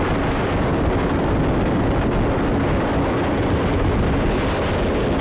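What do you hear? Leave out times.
MZ TS 125's two-stroke single-cylinder engine running at a steady cruising speed, under heavy wind rushing over the microphone.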